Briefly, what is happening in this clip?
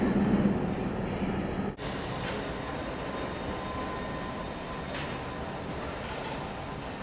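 London Underground trains. First a Jubilee line train moves behind platform screen doors, its traction motors giving a whine that slowly rises in pitch.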